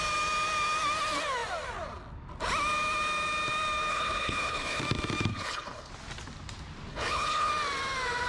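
Top-handle chainsaw at full throttle, cutting through a tree limb in three bursts. Each burst is a steady high whine, and the revs drop away between cuts. In the last burst the pitch sags a little as the chain bites into the wood.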